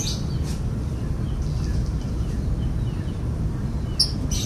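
Steady outdoor background noise with faint bird chirps, and a few short sharp clicks near the end.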